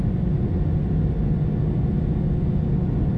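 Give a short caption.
Steady cabin rumble of an Airbus A320 taxiing with its jet engines at idle, with a low steady hum through it.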